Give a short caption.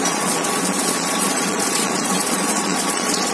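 Steady sizzle of tomatoes, dried red chillies and curry leaves frying in a pan on an induction cooktop, with a faint steady tone.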